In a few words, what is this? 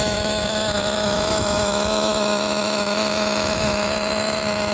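nitro RC engine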